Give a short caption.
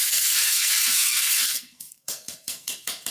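Flour being sifted through a stainless steel drum sieve.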